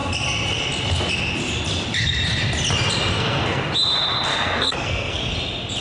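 Indoor court game sounds: a handball bouncing on the hall floor and players' shoes squeaking as they run, with short high squeaks coming and going throughout, in a large echoing sports hall.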